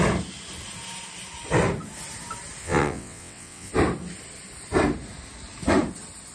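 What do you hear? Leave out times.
GWR Castle class 4-6-0 No. 4079 'Pendennis Castle' starting away under steam.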